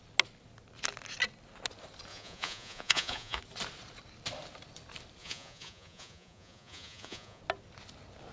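Scattered soft rustles and sharp crackles, as of movement through dry leaf litter and brush, about a dozen in all, bunched together about half a second in and again around two and a half seconds in.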